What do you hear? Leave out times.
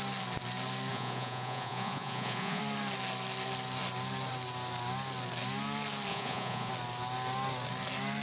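Mitsubishi backpack brush cutter running under load with a nylon-line head cutting grass.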